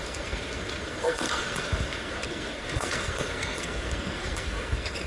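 Badminton rackets striking a shuttlecock during a rally: sharp clicks, the loudest about 1.2 and 2.8 seconds in, with fainter ones later, over a low, quiet arena background.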